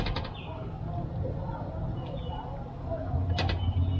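Metal wire smoker racks rattling in a quick run of clicks just after the start, then a single sharp clink near the end, as fish ribs are laid on them. A low steady hum runs underneath.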